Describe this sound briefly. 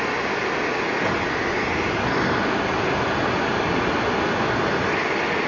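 Dyson Supersonic hair dryer running, a steady rush of air at a high, strong airflow setting.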